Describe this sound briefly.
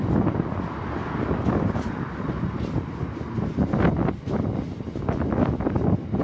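Long freight train of covered hopper wagons rolling past, its wheels clattering over rail joints with irregular sharp clanks over a steady rumble.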